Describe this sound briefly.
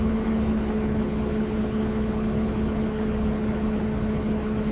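John Deere 9520RX tractor engine running steadily under load.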